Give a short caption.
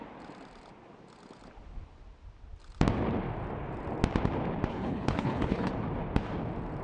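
Demolition explosives collapsing a mountainside tunnel entrance: a steady rumble of falling debris.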